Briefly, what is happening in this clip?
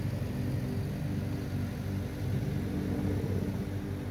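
Motorboat engine running steadily, a low drone that shifts slightly in pitch now and then.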